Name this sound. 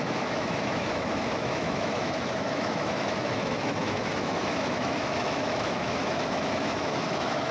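harvesting machine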